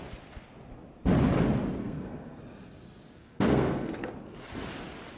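Firecrackers going off: four sharp bangs about two seconds apart, the middle two loudest. Each is followed by a long echo that dies away over a second or more.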